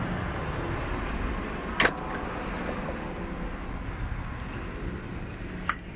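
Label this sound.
car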